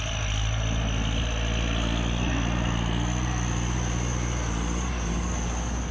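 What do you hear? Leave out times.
Kubota L5018 tractor's diesel engine working steadily while pulling a rotary tiller through dry soil.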